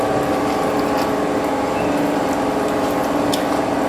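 Wooden spoon stirring thick, slimy okra soup with fish in a stainless steel pot: soft squelching with a few light clicks. A steady hum runs underneath.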